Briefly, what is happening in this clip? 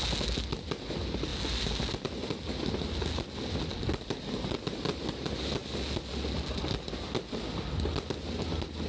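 Aerial fireworks display: a continuous, rapid barrage of shell bursts and crackling with no break.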